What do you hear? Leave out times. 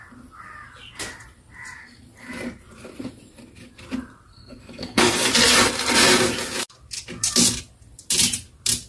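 Plastic aquarium ornament pressed down into wet glass-pebble gravel.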